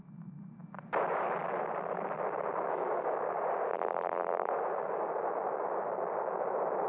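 Blast wave from a nuclear test explosion arriving: a few faint crackles, then about a second and a half in a sudden, loud, steady rushing noise that holds for about six seconds and cuts off abruptly.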